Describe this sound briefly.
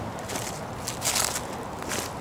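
Footsteps on a forest floor of dry leaves, twigs and downed wood.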